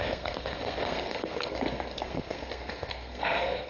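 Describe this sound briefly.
A string of irregular sharp knocks and pops.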